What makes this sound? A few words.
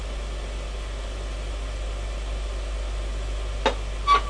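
background noise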